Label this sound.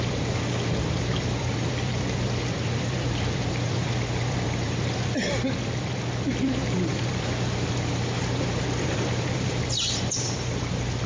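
water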